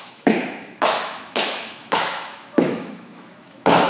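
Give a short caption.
Dance footwork.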